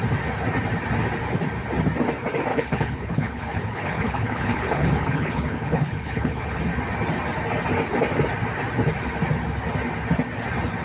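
Passenger train running, heard from inside a coach by an open window: a steady rumble of wheels on the track.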